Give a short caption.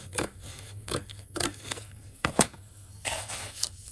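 Fiskars fabric scissors snipping through medium-to-heavy fusible interfacing: a run of short, sharp cuts at an uneven pace, with brief pauses between strokes.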